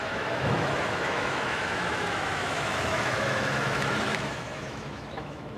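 A vehicle passing by, its sound falling in pitch as it goes, then dropping away about four seconds in to a quieter steady noise.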